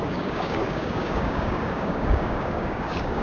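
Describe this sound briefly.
Sea water washing over the shore reef, with steady wind noise on the microphone.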